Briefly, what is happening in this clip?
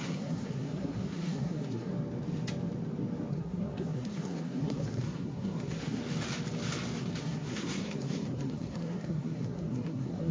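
Interior running noise of an ICE high-speed train at speed: a steady low rumble with a constant hum. A few short hissing flares break through.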